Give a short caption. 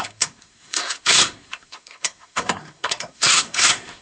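Irregular knocks, clicks and clatter of a sheet-steel power supply cabinet as it is handled and shifted on loose wall screws, some knocks with a brief metallic ring.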